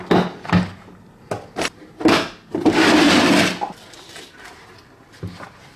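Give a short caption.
Handling clatter from an old AEG electric drill and its rusty metal carry case: knocks, rattles and clicks of plastic and metal as the drill and cord are lifted out and the housing is taken apart. There are two longer scraping rustles early on.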